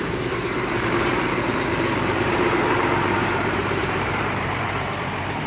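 A loaded dump truck's diesel engine running as the truck moves slowly along, a steady low hum that swells a little to its loudest about halfway through and then eases.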